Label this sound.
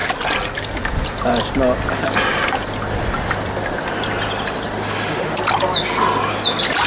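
water splashing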